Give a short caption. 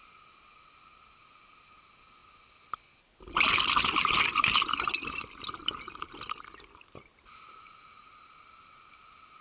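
A scuba diver breathing through an open-circuit regulator.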